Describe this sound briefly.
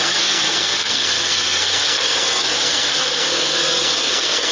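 Outdoor ambience.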